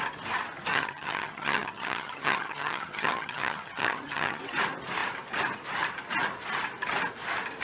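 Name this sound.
wooden sticks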